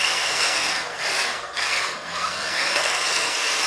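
Small electric motor of a toy-grade all-wheel-drive RC drift car whining in short throttle bursts, then held steady for the last couple of seconds, as the car slides on plastic slick tyres.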